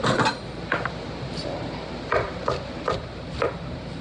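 Kitchen knife chopping mushrooms on a wooden cutting board: about eight sharp, irregularly spaced knocks of the blade against the board.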